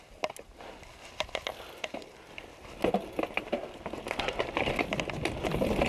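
Orbea downhill mountain bike rolling over a rocky, leaf-strewn trail: a stream of scattered clicks, knocks and rattles from the tyres and bike over rocks, getting busier about halfway through.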